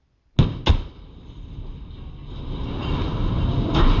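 Two sharp explosive blasts about a third of a second apart: the cutting charges severing the dragline crane's support cables and steel plates. They are followed by a swelling rumble as the steel lattice boom falls, peaking with a heavy crash as it hits the ground near the end.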